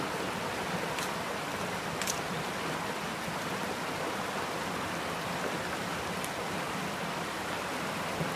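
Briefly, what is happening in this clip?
Creek water running over rocks in a steady, even rush.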